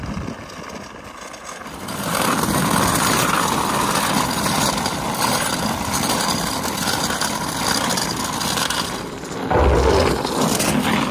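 Hard wheels rolling over skatepark concrete: a gritty rolling noise that builds about two seconds in and holds steady, then a heavy thump about nine seconds in, after which the rolling fades away.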